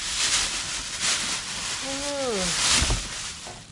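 Thin plastic bag crinkling and rustling as gloved hands dig into it and pull out something wrapped inside. A brief vocal sound comes about two seconds in, and a low thump a second later.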